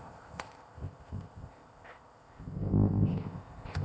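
A baseball popping sharply into a catcher's leather mitt about half a second after the pitch is released. Near the end, a rumbling low noise comes in.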